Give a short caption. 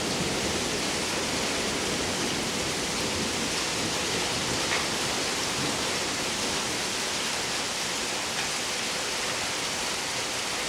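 Rolling thunder rumbles over steady rain.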